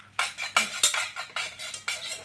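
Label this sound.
spoon and pan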